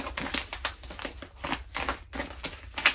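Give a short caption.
Black plastic garbage bags rustling and crinkling as they are handled and pulled open.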